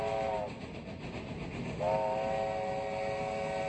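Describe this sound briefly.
Narrow-gauge steam locomotive whistle blowing the long, long, short, long pattern of a grade-crossing signal. The blasts are steady, several notes sounding together.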